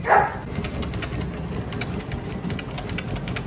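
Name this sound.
dog treadmill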